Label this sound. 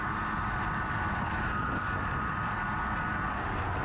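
buggy engine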